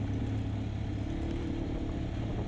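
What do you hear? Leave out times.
Onboard sound of an Italika dual-sport motorcycle's single-cylinder engine running as it rides a gravel road, its note stepping up and down with the throttle.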